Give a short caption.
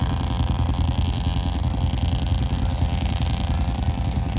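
Motorcycle engine running close by: a fast, even low pulsing.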